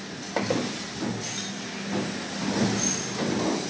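Stamping-shop din of mechanical power presses running: a steady hum and hiss, with sharp knocks about half a second and one and a half seconds in, and a couple of brief high tones.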